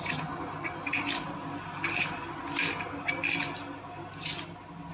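A hand rubbing ghee into wheat flour in a steel plate: faint, irregular short scrapes and rustles as fingers and flour drag against the steel, about a dozen in all.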